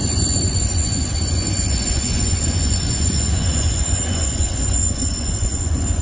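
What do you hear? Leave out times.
A freight train of timber and covered sliding-wall wagons rolling past with a steady rumble.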